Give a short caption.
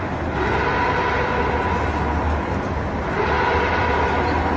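Traffic and road noise heard from inside a moving taxi cab.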